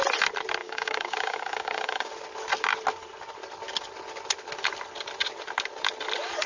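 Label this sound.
angle grinder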